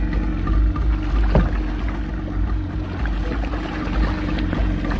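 Small fishing boat's engine idling with a steady hum over a low rumble, and splashing from a hooked mahi-mahi (dolphinfish) thrashing at the surface beside the hull near the end.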